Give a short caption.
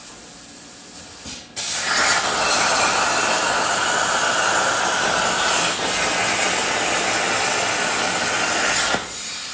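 Plasma cutter arc hissing steadily as the torch of a CrossFire XR CNC plasma table cuts steel plate.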